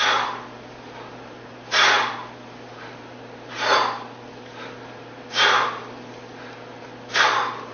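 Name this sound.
breathing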